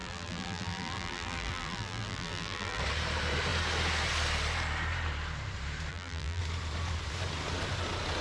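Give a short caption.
Motorcycle running under way.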